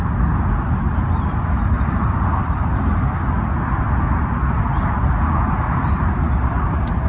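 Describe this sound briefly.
Steady outdoor ambience: wind rumbling on the microphone over an even hiss.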